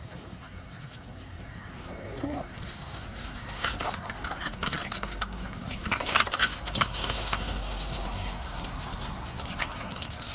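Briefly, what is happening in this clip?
Terrier puppies scampering and scuffling on gravel, the stones crunching and rattling under their paws in quick irregular clicks.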